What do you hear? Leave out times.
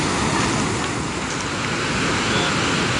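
Steady, loud rush of wind buffeting the microphone.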